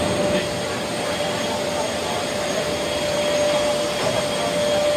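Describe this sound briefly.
Steady rushing drone with a steady whine from a parked jet airliner, heard at its boarding door.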